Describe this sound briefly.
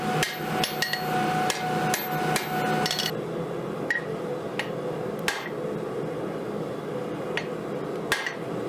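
Hammer striking a red-hot khopesh blade on the anvil.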